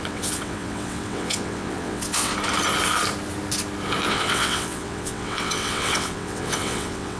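Turn-indicator switch lever on a Triumph Roadster steering wheel being worked back and forth by hand, giving irregular metallic clicks and short scraping rattles as it moves between positions. A faint steady hum underneath.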